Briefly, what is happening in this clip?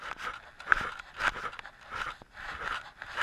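A hiker's footsteps on a dirt forest trail, with clothing and gear rubbing close to the camera.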